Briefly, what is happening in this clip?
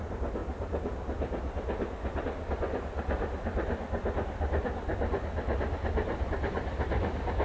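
Steam locomotive hauling a passenger train, heard approaching from a distance as a low rumble that grows steadily louder.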